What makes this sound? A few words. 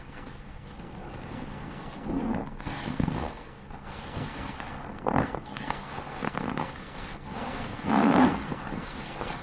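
sponge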